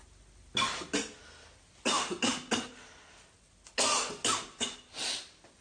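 A man coughing in three fits of two to four sharp coughs each, the loudest fit about four seconds in.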